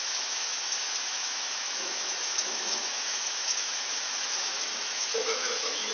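Steady rain falling: a dense, even hiss with a few sharp drop ticks.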